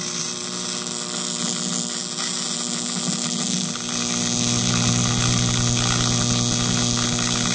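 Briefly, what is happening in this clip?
A 12,000-volt high-voltage supply buzzes steadily.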